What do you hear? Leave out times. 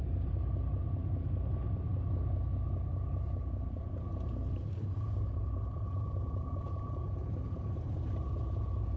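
Sportfishing boat's engine running: a steady low drone with a thin, steady whine above it.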